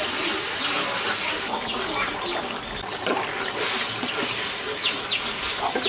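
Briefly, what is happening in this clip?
Mutton, onion and spice masala sizzling hard in oil in an aluminium pan.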